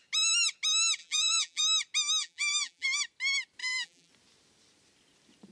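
HB Calls reference 73 mouth-blown wounded-rabbit distress call, blown with a vibrato in a run of about eleven high, wavering cries. The cries get shorter, closer together and a little quieter and stop about three and a half seconds in, imitating a rabbit's death agony to lure a fox from long range.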